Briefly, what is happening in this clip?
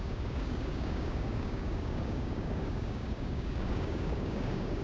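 Wind buffeting the microphone over the steady wash of open-sea waves, with a faint steady hum underneath.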